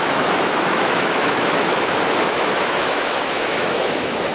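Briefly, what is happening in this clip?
Heavy ocean surf breaking and washing up over a rocky sand beach: a steady, even rush of waves.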